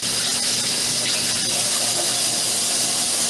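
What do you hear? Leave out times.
Steady rush of a running kitchen tap.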